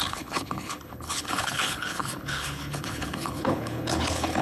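Packaging of a camera box being handled as it is unpacked: faint rustling and scraping with small clicks, and one sharper click about three-quarters of the way through.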